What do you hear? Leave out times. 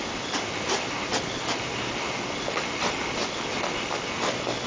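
A Scottish Fold cat's paws and claws on a fabric messenger bag.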